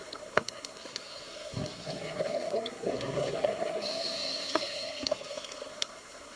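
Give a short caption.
Scuba diver's regulator breathing, recorded underwater.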